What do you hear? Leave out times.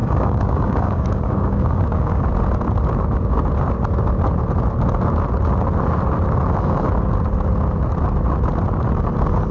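Honda VTX1300C's V-twin engine running steadily while riding.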